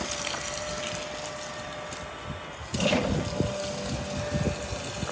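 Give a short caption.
Linde E16 electric forklift being driven on wet gravel: a steady electric-motor hum over tyre-on-gravel noise.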